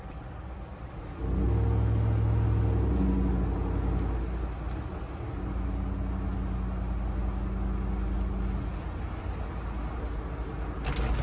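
Swapped-in Ford Coyote 5.0 L V8 and its exhaust heard from inside a second-generation Bronco's cab. The engine jumps sharply louder about one and a half seconds in as the throttle opens, holds a steady deep drone, and eases off near the end, where a few sharp knocks come as the truck goes over a bump.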